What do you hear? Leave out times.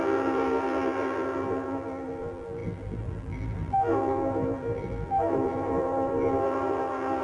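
GE C39-8 diesel locomotive blowing its air horn in the grade-crossing signal: long, long, short, long, a chord of several notes.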